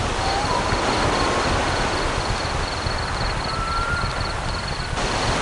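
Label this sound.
bird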